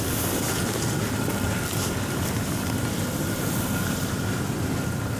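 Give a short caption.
Steady outdoor background noise, like distant traffic hum.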